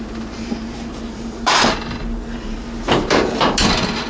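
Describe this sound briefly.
Metal skillet being taken out of the oven and set down on an electric coil stovetop, with a pan lid handled: a few sharp metal clanks and knocks.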